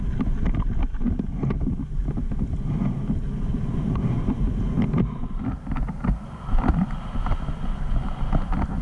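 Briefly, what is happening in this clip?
Wind rushing over a helmet-mounted camera's microphone on a fast mountain-bike descent, with knocks and rattles as the bike runs over bumps on a dirt trail.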